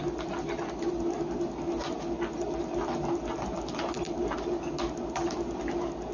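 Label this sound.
plastic cutlery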